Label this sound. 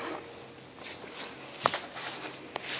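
tent zipper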